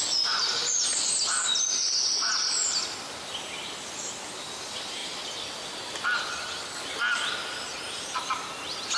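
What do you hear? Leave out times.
Many birds chirping and singing with short high calls and trills.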